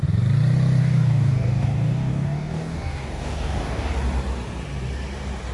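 A motorcycle engine passes close by, loud at first, its note fading after about three seconds into steady road traffic noise.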